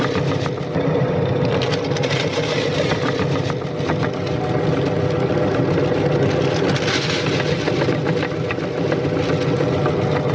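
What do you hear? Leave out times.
Electric meat grinder running steadily, its motor humming.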